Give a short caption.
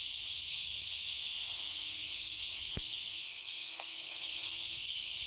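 Dense, steady chorus of insects shrilling in pine trees, a high unbroken buzz, which the title names as crickets.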